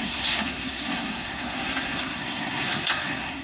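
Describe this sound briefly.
Wacker Neuson ET65 mini excavator's diesel engine running steadily under load while its forestry mulcher head spins and shreds brush and grass.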